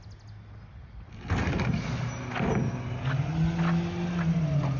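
Diesel engine of a Mack split-body McNeilus rear-loader garbage truck running after a quiet first second and a half, revving up for about a second a little past the middle and settling back, with several sharp knocks and clanks of carts being handled.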